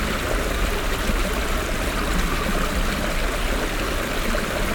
Ottignies-Louvain-la-Neuve, Belgique - Malaise river
The Malaise river, a small river in the woods.
Ottignies-Louvain-la-Neuve, Belgium, 10 July 2016, 15:00